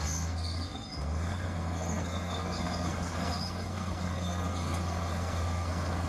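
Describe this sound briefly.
Heavy diesel engine of an earthmoving machine working under load, a loud steady low drone that dips briefly now and then, with scattered higher clatter.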